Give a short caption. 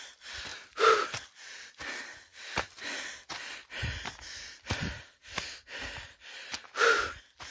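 A person breathing hard and gasping while climbing a steep, rocky path under a load of water.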